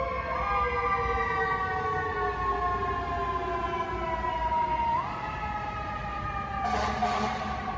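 FDNY fire truck siren wailing, its pitch falling slowly and then jumping back up, once shortly after the start and again about four and a half seconds in. A short burst of hiss comes about six and a half seconds in, over a low road rumble.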